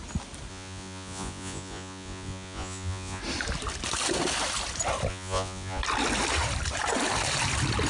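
A dog splashing as it wades through a shallow stream. Quiet at first; the splashing starts about three and a half seconds in and grows louder and steadier near the end.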